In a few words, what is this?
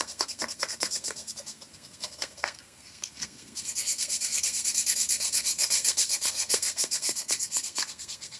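marker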